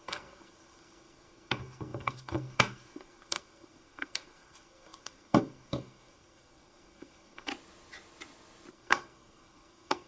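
Irregular clicks, knocks and rattles of hard plastic as the dust container of a Bosch BBH214 cordless handheld vacuum is taken off and its filter pulled out. The loudest knocks come in clusters about a third of the way in, at about the middle, and near the end.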